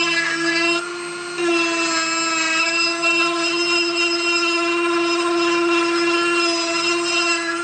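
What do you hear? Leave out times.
Dremel rotary tool spinning a wood burr and grinding into oak: a steady high motor whine, with rougher, louder cutting noise that rises and eases off several times as the burr is worked into the wood.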